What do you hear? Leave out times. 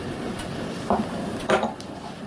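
Metal parts of a model locomotive's gas burner clinking and knocking as they are handled and worked with a hand tool: irregular clicks and taps.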